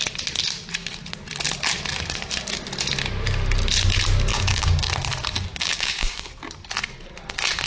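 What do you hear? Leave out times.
Clear plastic lollipop wrapper crinkling and tearing in irregular bursts as it is pulled off a duck-shaped lollipop.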